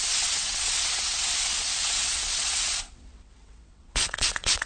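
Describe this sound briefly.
Close-miked ASMR 'invisible trigger' sounds with no objects in hand.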